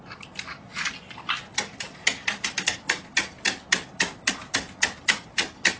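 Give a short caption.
White-bellied caiques hopping on a plastic tabletop.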